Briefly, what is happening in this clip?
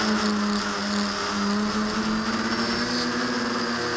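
A V-tail quadcopter's electric motors and propellers, heard through its own onboard camera, humming steadily.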